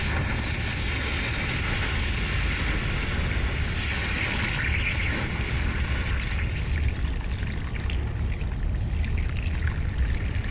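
Garden-hose water spraying onto the hot bend of a 3/4-inch hot-rolled steel round bar, hissing and sizzling as it turns to steam while the steel is quenched. The hiss swells again about three and a half seconds in, then slowly fades.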